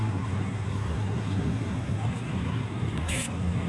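Steady outdoor background noise with a low rumble, and a brief hiss a little after three seconds in.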